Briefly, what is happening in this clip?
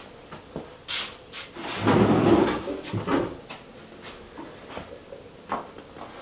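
Ryobi 21-gauge sheet-steel wall cabinet knocking, clanking and scraping as it is handled and set into place on the wall, in three main bursts with single knocks between.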